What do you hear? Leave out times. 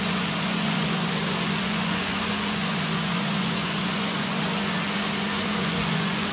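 Steady low hum with an even hiss over it, unchanging and with no distinct knocks or clicks.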